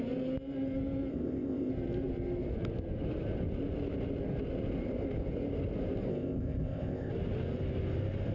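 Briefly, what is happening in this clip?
Race snowmobile engine at full racing throttle, its pitch climbing and dropping again and again as it is revved up and backed off through the turns, over a steady rush of wind noise.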